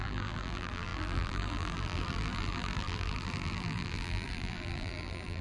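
City street traffic noise: a steady wash of road and engine noise, with a hiss that swells through the middle, over a constant low rumble.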